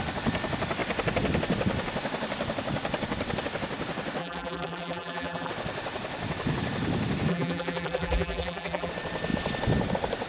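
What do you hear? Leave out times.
CH-47 Chinook tandem-rotor helicopter running on the ground, its twin turbine engines and both rotors turning, with a fast, even beat of the blades.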